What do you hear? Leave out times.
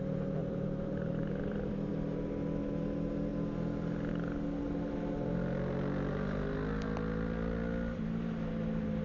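Kawasaki Z650 parallel-twin engine running under way, heard from the rider's seat.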